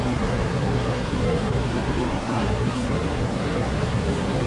neoscenes: sitting by the bridge
CO, USA, 25 September